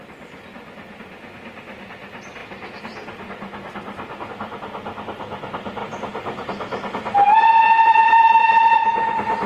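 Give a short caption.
Steam-hauled passenger train approaching, growing steadily louder.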